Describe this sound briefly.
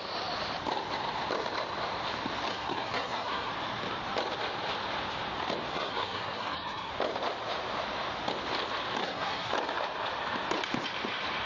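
Tennis balls being hit and bouncing in a rally on an indoor hard court: sharp, irregularly spaced pops over a steady hiss.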